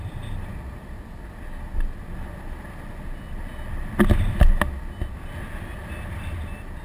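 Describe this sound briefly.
Wind buffeting an action camera's microphone in tandem paraglider flight, a steady low rumble.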